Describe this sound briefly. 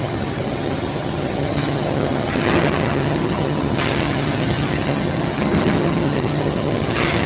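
Hot-forging press line forming red-hot steel bearing-ring blanks: a steady loud industrial din.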